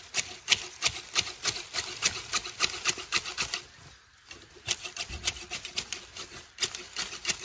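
Restored hedge shears snipping through clumps of long grass-like leaves, the blades closing in quick clicks about three times a second, with a brief pause about four seconds in.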